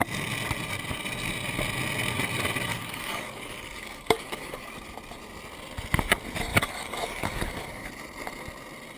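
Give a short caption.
Longboard wheels rolling over asphalt, a steady rolling noise picked up by a GoPro carried by the rider.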